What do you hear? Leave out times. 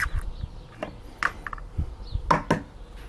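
Eggs cracked one after another against the rim of a stainless steel mixing bowl, several sharp taps, with liquid pouring and dripping into the milk and cream in the bowl.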